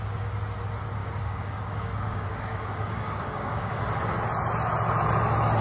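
Road traffic noise from a highway, steady, with a vehicle passing and swelling louder near the end.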